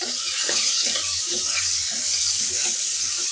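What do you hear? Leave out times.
Mutton liver pieces sizzling in spiced oil in a pan as a wooden spatula stirs them, with repeated scrapes and knocks of the spatula against the pan.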